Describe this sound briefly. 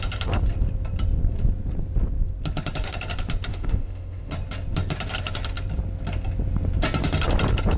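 Kent KF 4 FSP hydraulic breaker on a Cat 303 CR mini excavator hammering concrete wall panels in several bursts of rapid strikes with short pauses between, over the steady running of the excavator's diesel engine.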